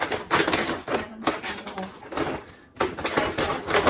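Paper and plastic gift wrapping rustling and crinkling as an item is pulled out of a gift bag, in two bursts about two seconds apart.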